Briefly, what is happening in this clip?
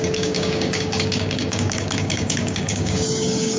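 Egg and Parmesan mixture being beaten by hand in a ceramic bowl.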